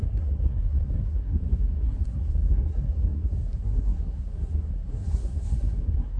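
Car driving slowly on a snow-covered road, heard from inside the cabin: a steady low rumble of engine and tyres.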